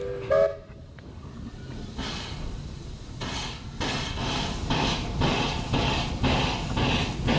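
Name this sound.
steam locomotive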